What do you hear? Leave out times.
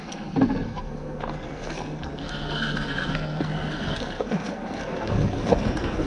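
Boat motor running steadily, with wind buffeting the microphone and scattered knocks and clunks on the boat.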